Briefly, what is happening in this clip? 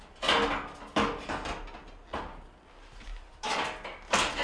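Gas range's cooktop panel being fitted onto its rear hinges and lowered into place: a series of irregular clanks and knocks, a few with a short metallic ring.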